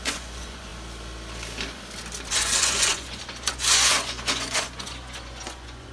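Kubota KX040-4 mini excavator's diesel engine running steadily while its bucket presses debris down in a steel dumpster. There are two loud bursts of crunching and clattering wood and metal, about two and a half seconds and four seconds in, with scattered knocks between.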